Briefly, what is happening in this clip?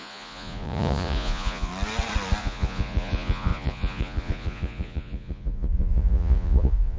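Motocross dirt bike engines revving up and down as riders pass.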